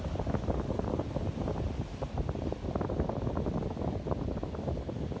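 Wind buffeting the microphone in a strong, gusty rumble, over the rush of breaking ocean surf.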